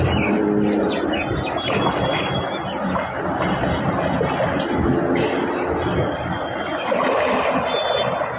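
River water splashing and sloshing around a man bathing and swimming, over the river's steady rush, with a few faint bird chirps.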